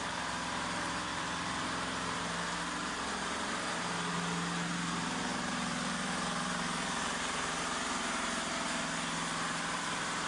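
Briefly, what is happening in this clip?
Diesel engine of a mobile horizontal band sawmill running steadily, its pitch stepping up and down a few times. Over it is a continuous hiss from the band blade cutting through the timber.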